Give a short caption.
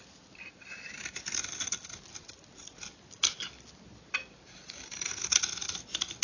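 Knife blade shaving curls off an old, dry bar of Svoboda-factory soap held in the hand.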